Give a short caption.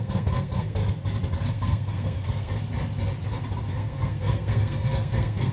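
Cammed Chevy Silverado engine idling with a steady, choppy pulse.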